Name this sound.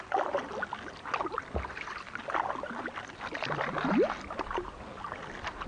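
kayak paddle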